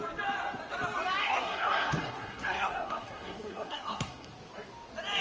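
Voices calling out across a football pitch during play, with two sharp thuds of a football being kicked, about one and a half and three and a half seconds in.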